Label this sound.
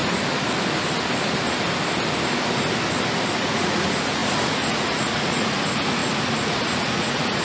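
ambience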